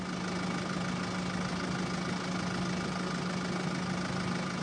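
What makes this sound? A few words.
tractor engine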